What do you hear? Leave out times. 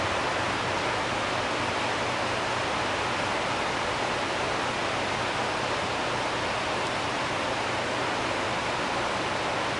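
Steady, even rushing hiss that does not change in level.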